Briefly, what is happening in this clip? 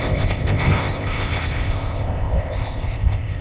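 Strong wind buffeting the microphone, with the rush of waves along a sailing yacht's hull in heavy seas.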